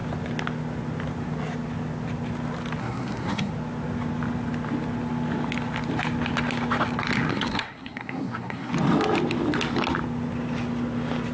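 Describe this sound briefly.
Handling noise from a jump starter's battery clamps, cables and soft storage case.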